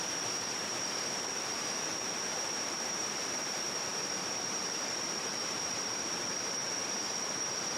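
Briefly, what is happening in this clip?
Tropical rainforest ambience: a steady, high-pitched insect drone, such as a cicada chorus, holds one pitch throughout over an even hiss of forest noise.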